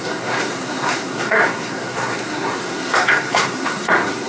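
A stirring utensil knocking and scraping against the side of a crock pot while diced tomatoes and seasoning mix are stirred together. The knocks are a few soft, separate clicks: one early, then several close together in the second half.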